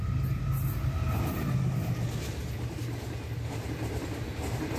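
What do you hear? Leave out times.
Diesel-hauled Green Line Express passenger train passing through a station without stopping.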